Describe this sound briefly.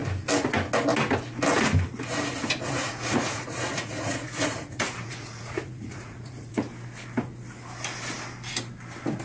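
Old telephone wire being pulled and worked loose from ceiling joists by hand: irregular rustling, scraping and light knocks and taps.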